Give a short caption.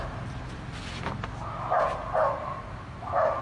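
A dog barking several times, some barks coming in quick pairs.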